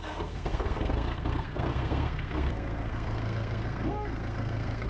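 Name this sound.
tractor engine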